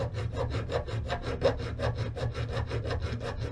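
A hand file rasping across the edge of an aluminium shotgun receiver in quick, even strokes, several a second. The file is worked with light pressure to cut a bevelled notch into the loading port.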